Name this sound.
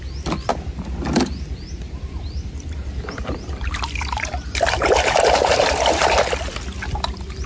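water splashing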